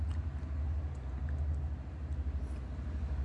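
Steady low rumble that pulses several times a second, with a few faint clinks of steel bowls and plates.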